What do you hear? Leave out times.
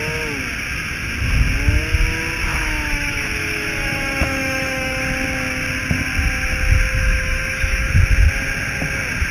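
Whine of an RC delta wing's Turnigy D2826/6 2200kv brushless motor and 6x4 pusher propeller in flight.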